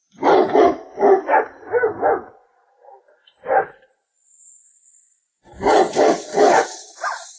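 Dog barking in short bursts: a quick run of about six barks, a single bark about three and a half seconds in, then another run of barks near the end.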